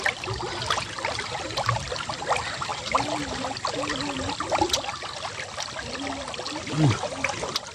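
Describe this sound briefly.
Close-up wet chewing and lip-smacking of tender braised beef eaten by hand, a dense run of small moist clicks.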